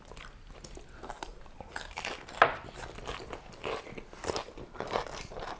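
Close-up crunching and chewing of raw cucumber and lettuce, a run of irregular crisp bites, the loudest about two and a half seconds in.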